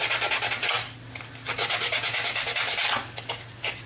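Sandpaper rubbed by hand along the edges of a white-painted wooden block in quick, short back-and-forth strokes, roughing the paint to give it an aged look. Two runs of strokes with a brief pause about a second in.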